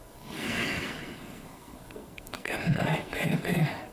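A man's close-miked mouth sounds at whisper level: a breathy exhale, then a couple of sharp mouth clicks and three short, soft voiced sounds near the end.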